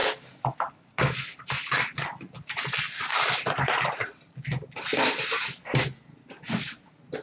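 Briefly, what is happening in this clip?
Hockey card pack wrappers being torn open and crinkled, and cards and cardboard handled, in a run of irregular rustling and tearing bursts.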